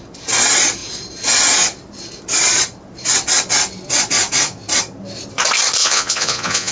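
Aerosol can of matt varnish spraying in bursts. First come three separate sprays of about half a second each, then a run of short, quick puffs, then one longer spray near the end.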